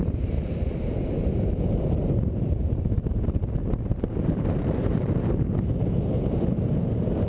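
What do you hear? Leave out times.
Airflow buffeting a body-mounted camera's microphone during paraglider flight.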